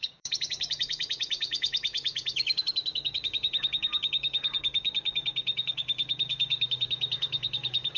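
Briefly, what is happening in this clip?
Lovebird singing ngekek: a long, unbroken, high-pitched chattering trill of very rapid chips, delivered non-stop in the 'konslet' style.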